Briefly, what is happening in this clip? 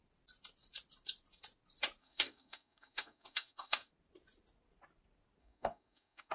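Close-miked chewing of a piece of Kinder Maxi milk chocolate bar with milk filling.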